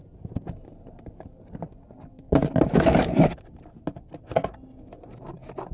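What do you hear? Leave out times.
Cardboard toy packaging being handled and cut open: scraping, scratching and small clicks and knocks throughout.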